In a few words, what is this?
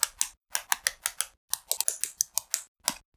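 LEGO bricks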